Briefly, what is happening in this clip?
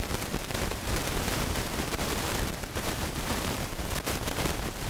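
Wind buffeting the camera microphone.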